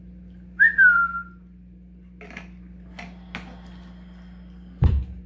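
A short whistle that starts sharply and slides slightly down in pitch, lasting under a second. After it come a few faint clicks, and a dull low thump comes near the end.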